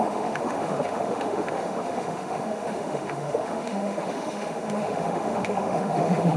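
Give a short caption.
Underwater scuba-diving sound.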